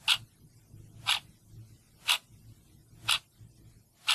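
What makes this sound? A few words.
clock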